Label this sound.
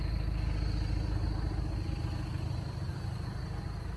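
vehicle engine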